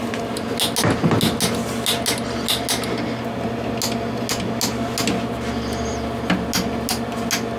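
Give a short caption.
Rotary switches and potentiometers of a Tenma 72-320 oscilloscope being turned back and forth to work contact cleaner into their dirty contacts.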